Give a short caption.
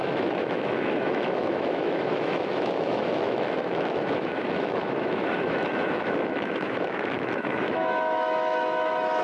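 Union Pacific diesel locomotives rumbling past on a freight train.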